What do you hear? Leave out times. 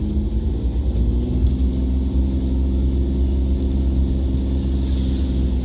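Car engine and road noise heard inside the cabin.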